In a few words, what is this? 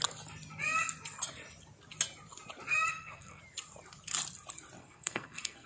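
chicken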